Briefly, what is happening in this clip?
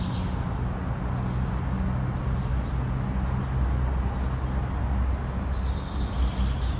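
Outdoor street ambience.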